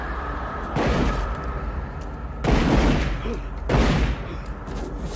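Three loud gunshots from a film soundtrack, a second or so apart, each followed by a long echoing tail, over a low steady drone.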